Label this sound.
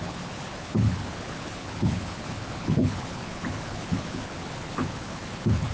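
kayak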